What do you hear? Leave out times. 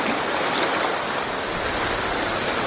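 Steady rush of the White River, a wide, fast, milky river running over a stony bed.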